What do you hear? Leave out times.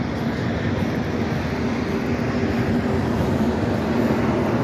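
Double-stack container train's cars rolling past: a steady, continuous noise of steel wheels on rail.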